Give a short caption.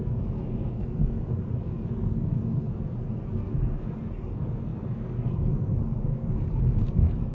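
Steady low rumble of road and engine noise inside a car cruising at about 28 mph, picked up by the windscreen dashcam's microphone.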